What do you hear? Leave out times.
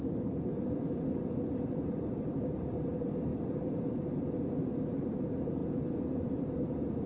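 Steady cabin noise of an airliner in flight: jet engines and rushing airflow heard from inside the cabin as an even, loud rumble with a steady hum.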